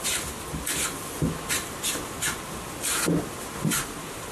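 Handheld vegetable peeler scraping skin off a firm raw potato: about a dozen short, quick scraping strokes, unevenly spaced, with a soft knock about three seconds in.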